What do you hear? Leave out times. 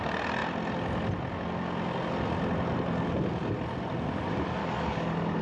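Motor vehicle engine running steadily, a continuous low hum with road or traffic noise over it.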